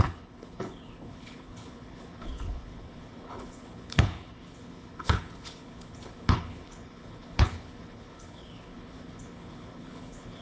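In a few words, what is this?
knocking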